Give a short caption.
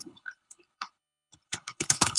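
Typing on a computer keyboard.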